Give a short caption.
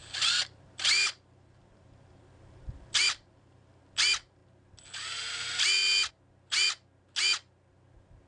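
Makita TD171D 18V brushless impact driver spinning its bit freely with no load, in about a dozen separate trigger pulls. Some are short blips of motor whine.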